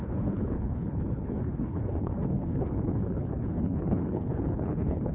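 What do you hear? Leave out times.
Wind buffeting a GoPro action camera's microphone at riding speed on an e-bike: a loud, steady low rumble.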